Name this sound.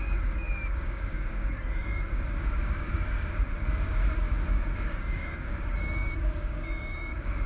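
variometer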